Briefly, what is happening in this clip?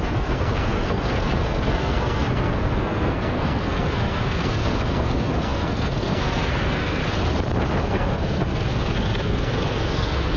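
Go-kart engine running on track, heavily masked by wind buffeting the microphone, a loud steady rush throughout.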